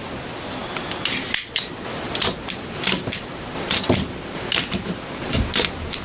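Spring-loaded solder sucker (desoldering pump) being cocked and fired again and again while desoldering wire joints on a small circuit board: a string of sharp clicks and snaps, about a dozen, starting about one and a half seconds in.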